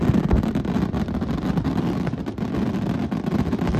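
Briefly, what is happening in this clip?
Professional aerial fireworks: shells bursting in a dense, unbroken barrage of bangs and booms, many at once.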